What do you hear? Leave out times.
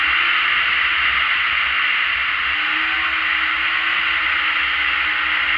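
Arctic Cat ZRT600 snowmobile's three-cylinder two-stroke engine running under way, with a strong rushing hiss of wind and track.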